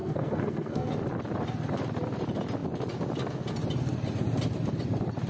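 Vehicle engine running steadily with a low hum, under wind noise on the microphone.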